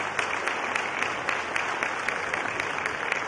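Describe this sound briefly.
Crowd applauding.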